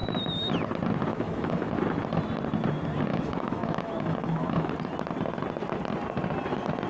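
Fireworks display: aerial shells bursting with rapid, continuous popping and crackling. A high whistle lasts about a second near the start.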